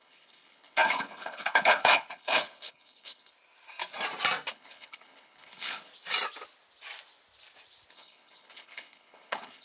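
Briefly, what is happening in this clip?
Hard objects clattering and knocking in irregular bursts.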